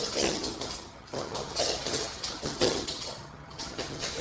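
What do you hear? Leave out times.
Broom bristles swishing across a laminate floor in repeated, irregular strokes, mixed with an eight-week-old black Labrador puppy's yips and growls as it plays at the broom.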